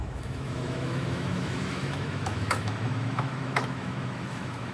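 A few sharp clicks in the middle, as hands work at the car's front grille, over a steady low hum.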